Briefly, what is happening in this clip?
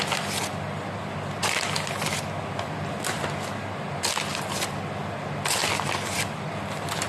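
Several short, soft rustles as shredded mozzarella is picked up and sprinkled by hand over pasta in a baking dish, over a steady low hum.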